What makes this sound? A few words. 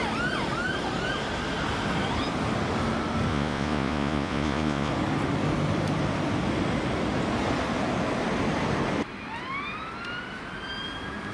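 siren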